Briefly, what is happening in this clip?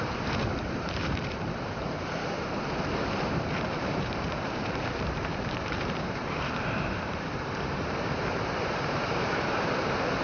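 Heavy hurricane surf breaking in a continuous, unbroken wash.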